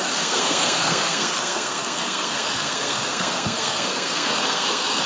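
Small waves breaking and washing up onto a beach in a steady surf wash.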